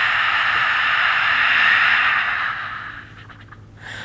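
A woman's long, forceful exhale through a wide-open mouth, the breathy "ha" of lion's breath pranayama, fading out about three seconds in.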